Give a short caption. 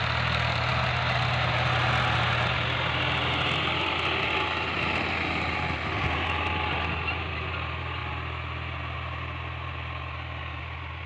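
New Holland 480S (Fiat 480) tractor's three-cylinder diesel engine running steadily while pulling a tine cultivator through tilled soil, fading gradually as the tractor drives away.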